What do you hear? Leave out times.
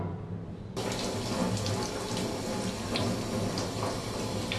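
Kitchen tap running into a stainless steel sink, with hands rinsing under the stream. A few clatters and knocks of items being handled come first.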